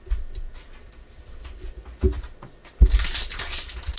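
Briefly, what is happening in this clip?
A few dull thumps.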